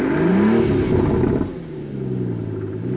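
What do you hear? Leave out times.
Mercedes-Benz S 65 AMG Coupé's 6.0-litre twin-turbo V12 idling, heard from inside the cabin.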